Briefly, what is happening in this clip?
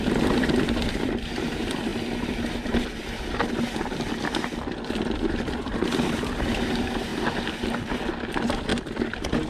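Wind rushing over the microphone and a mountain bike rattling as it rolls along a rough trail, under a steady low hum.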